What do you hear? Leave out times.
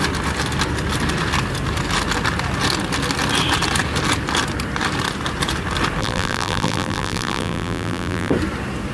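Clear polythene bag crinkling and crackling as damp cocopeat is pushed and packed into it by hand.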